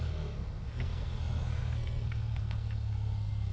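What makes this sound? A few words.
motorcycle engine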